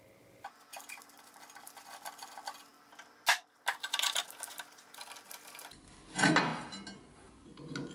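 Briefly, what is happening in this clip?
Hand tools and small metal parts of an old Craftsman bench grinder clinking, scraping and rubbing as it is taken apart: rusty screws turned out, a hex key in a guard screw, and an adjustable wrench on the wheel's arbor nut. Irregular clicks, with a few short, louder bursts of scraping or rattling.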